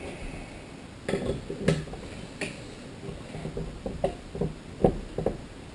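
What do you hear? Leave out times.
Irregular metallic clicks and knocks from a torque wrench on the connecting rod cap bolts of a Tecumseh HSK70 crankshaft as the bolts are tightened and the wrench is moved between them.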